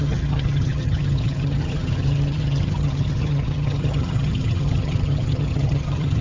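Mercury outboard motor running at trolling speed, a steady low hum, with water rushing and splashing along the boat's hull.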